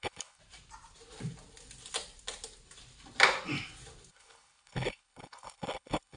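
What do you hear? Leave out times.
Scattered clicks, knocks and rattles of hands working among an engine bay's wiring harness and plastic hold-down clips.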